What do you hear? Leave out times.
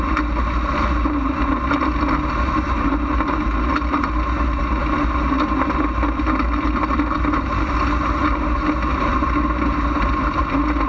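Dirt-track stock car's engine running at a steady, even speed, heard from a camera mounted on the car's hood, with a heavy low rumble and no big revs or drops.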